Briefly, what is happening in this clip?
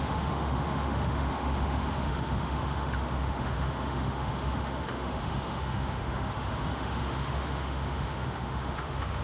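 Diesel engines of JCB backhoe loaders running steadily while working soil, a continuous low rumble with a faint steady whine above it.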